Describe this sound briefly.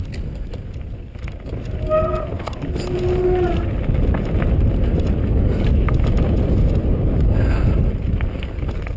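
Mountain bike riding along a dirt singletrack.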